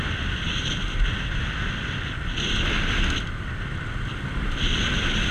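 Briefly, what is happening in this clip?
Wind rushing over the microphone of a moving e-bike, with a steady high whine from a Bafang BBS02 750 W mid-drive motor running on pedal assist.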